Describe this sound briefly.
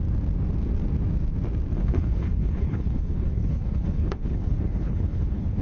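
Steady low rumble of an Airbus A321's cabin as the airliner taxis on the ground after landing, its jet engines at idle and its wheels rolling.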